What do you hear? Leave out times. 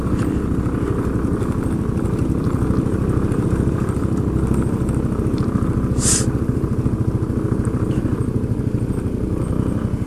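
Motorcycle engine running under way with steady road and wind rumble, heard from the rider's own bike.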